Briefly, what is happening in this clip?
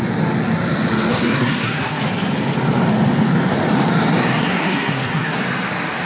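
F-16 fighter jet flying past.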